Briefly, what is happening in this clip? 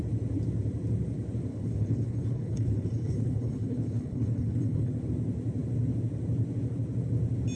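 Iveco Stralis 570XP truck's Cursor 13 straight-six diesel running steadily at motorway speed, a low drone with road rumble.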